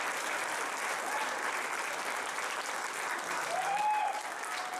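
Audience applauding steadily, with a few voices calling out over the clapping, one cheer standing out near the end.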